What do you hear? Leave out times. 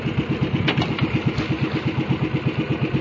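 Small outrigger boat's engine idling steadily with a rapid, even beat.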